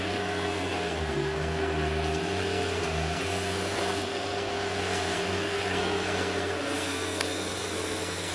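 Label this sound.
cordless drill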